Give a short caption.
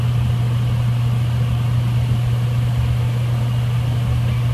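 Young kittens mewing in three short, high calls.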